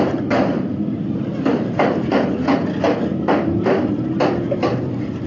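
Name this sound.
hammer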